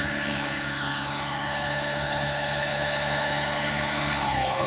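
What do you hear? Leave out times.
Align T-Rex 700 nitro RC helicopter's two-stroke glow engine and rotor running hard in flight, the engine note rising and falling again and again as the helicopter manoeuvres.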